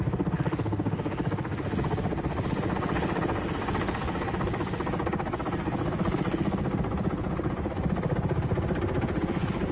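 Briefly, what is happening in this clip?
Sikorsky H-34 helicopter hovering overhead with a load slung beneath it.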